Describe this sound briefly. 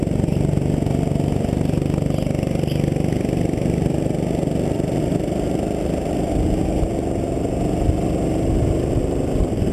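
Go-kart engine running under load, heard close from a camera on the kart, its pitch shifting slightly with the throttle.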